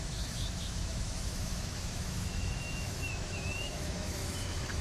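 Steady outdoor background noise with a low rumble, and a faint, thin, high wavering chirp about halfway through.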